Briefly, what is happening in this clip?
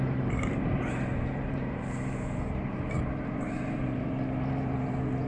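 Steady drone of a light propeller airplane's engine passing overhead, slowly fading.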